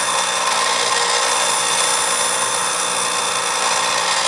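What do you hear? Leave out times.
DeWalt pedestal grinder running with a lathe tool bit held against its roughing wheel.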